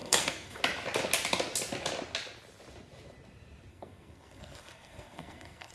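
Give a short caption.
A dog crunching and chewing dry treats.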